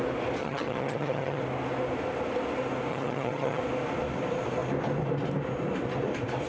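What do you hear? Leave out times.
Seibu 2000 series electric train heard from inside the car: steady running noise and motor whine with a few clacks from the rails.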